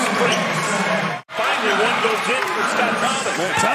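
Basketball game on a hardwood court: sneakers squeaking and a ball bouncing, over arena crowd noise. The sound drops out suddenly for a moment about one and a half seconds in.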